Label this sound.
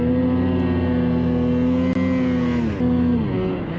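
snowmobile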